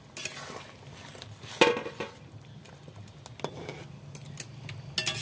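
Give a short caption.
A spatula stirring fish curry in a metal karahi, scraping and knocking sharply against the pan several times over the low noise of the simmering broth.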